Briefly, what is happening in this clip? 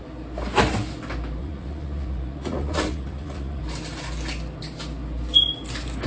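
Kitchen cupboard doors opening and closing with items being handled: scattered knocks and clunks.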